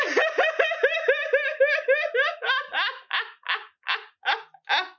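A person laughing hard: a fast run of high-pitched "ha" bursts that slows into spaced, breathier bursts over the last couple of seconds.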